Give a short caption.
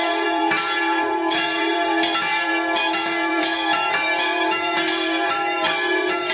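Swinging bronze church bells of a peal tuned D, F and G-sharp, cast by the Fischer foundry in Trnava, ringing together close up in the belfry.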